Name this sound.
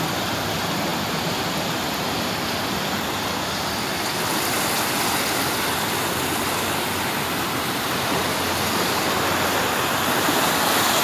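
floodwater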